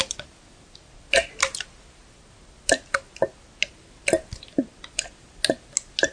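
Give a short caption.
Clear liquid sloshing inside a capped plastic bottle tilted back and forth close to the microphone, making irregular plops and glugs.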